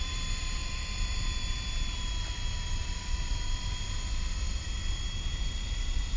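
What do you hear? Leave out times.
MJX F45 electric RC helicopter in flight.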